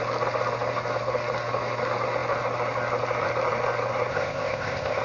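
Small live-steam model marine engine running steadily under steam, with a constant hiss of escaping steam.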